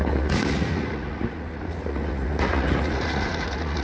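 Aerial firework shells bursting overhead: two sharp bangs close together about half a second in, then another about two and a half seconds in.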